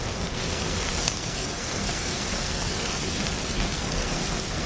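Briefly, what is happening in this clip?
Pork belly and aged kimchi sizzling steadily on a hot griddle plate, a dense, even crackling hiss of fat and kimchi juices frying.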